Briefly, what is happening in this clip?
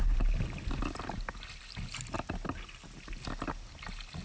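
Paddling a Klepper Aerius II folding kayak: paddle strokes splashing in the water, with many small irregular clicks and knocks on the boat.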